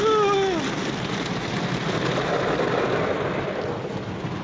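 Car-wash water jets spraying on the windshield and body, heard from inside the car as a loud, steady rushing noise like heavy rain. A short high voice exclaims at the start, with the pitch falling.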